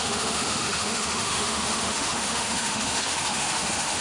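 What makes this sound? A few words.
dragster engine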